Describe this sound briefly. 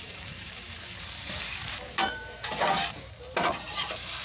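Bacon and sausage patties sizzling on a flat-top griddle.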